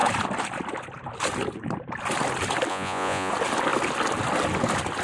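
Muddy water splashing and sloshing as a plastic toy fire truck is swished through it by hand to wash off the mud, with a short lull about two seconds in.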